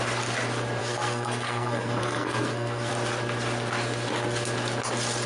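Fabric backpack being handled and packed: scattered rustling of the bag's fabric and straps against papers, with a few sharp little taps.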